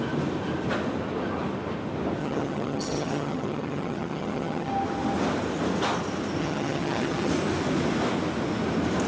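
Freight train cars rolling past: a steady rumble of steel wheels on rail, with a few sharp clanks along the way.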